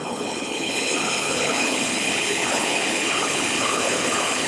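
Kobe Municipal Subway train running through the station, a steady dense rumble and rush that grows slightly louder about a second in, carrying a cluster of high steady whining tones.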